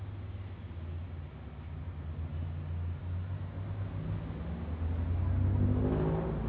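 A motor vehicle engine running steadily, swelling louder and rising slightly in pitch about five and a half to six and a half seconds in, then easing back.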